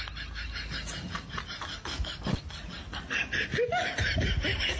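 A person laughing in quick, rhythmic snickers, several a second, getting louder about three seconds in.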